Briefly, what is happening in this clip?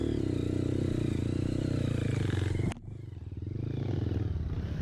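Honda CRF four-stroke dirt bike engine revving up and down under load on a rutted trail climb.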